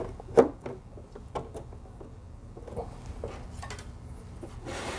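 Clear back panel of an LED display case sliding down into the grooves of its plastic corner posts: a few sharp clicks and knocks, the loudest about half a second in, then lighter taps and a short scraping rustle near the end.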